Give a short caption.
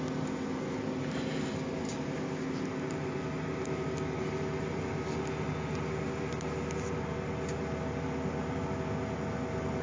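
New Holland T9040 tractor's diesel engine running steadily under load while pulling an air drill, heard from inside the cab as an even drone with several steady tones. A few brief clicks come here and there.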